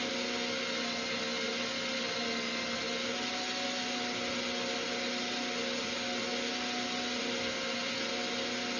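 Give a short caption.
Parkside portable metal band saw running under load, its blade cutting through a rusty steel bar: a steady motor whine over the blade's rasp.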